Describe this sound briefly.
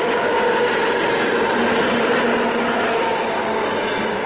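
ET2M electric multiple unit running past and away: steady rumble of wheels on the rails, with a faint whine from the motors.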